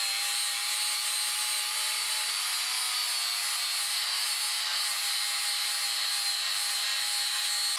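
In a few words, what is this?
angle grinder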